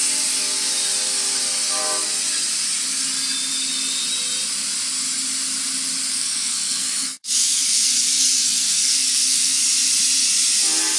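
Amtrak passenger train cars rolling past close by, a steady loud rushing of wheels on rail with a low steady hum under it. A brief chord of tones sounds about two seconds in and again near the end, and the sound drops out for an instant about seven seconds in.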